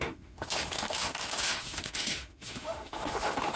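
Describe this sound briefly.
Cardboard trading-card hanger box being torn open by hand, with tearing and rustling of card and wrapper in several spells with short pauses between them.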